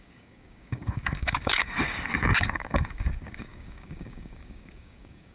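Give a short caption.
Sea kayak being paddled on calm water: faint lapping and paddle strokes.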